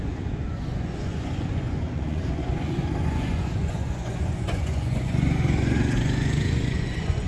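Small motorcycle engine passing close by, growing louder about five seconds in with a rising engine note, over a steady low rumble.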